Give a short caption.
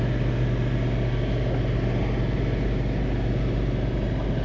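Light aircraft's engine and propeller droning steadily as heard in the cockpit.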